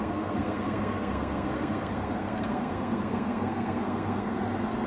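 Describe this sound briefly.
A steady machine hum, with a few faint clicks from a steel ladle stirring thick jam in the pan.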